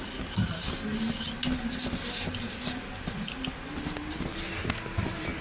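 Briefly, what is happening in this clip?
A rolling pin working a stuffed dough ball flat on a round rolling board: quiet rolling and rubbing with scattered light knocks and clicks.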